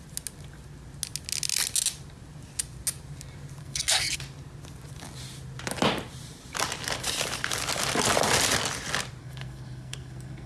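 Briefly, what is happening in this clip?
Hands handling plastic fashion dolls and their fabric clothes: scattered rustles and scrapes.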